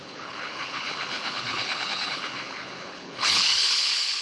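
Bosch GSB 501 500-watt corded impact drill running free: its motor whine winds up, holds and eases off, then about three and a half seconds in a louder run starts suddenly and winds down in pitch.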